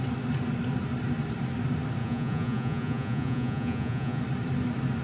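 Kitchen range hood extractor fan running with a steady low hum, with a few faint light clicks over it.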